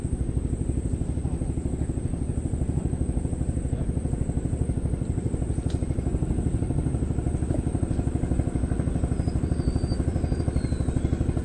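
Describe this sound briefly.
A distant engine running with a steady low drone that slowly grows louder.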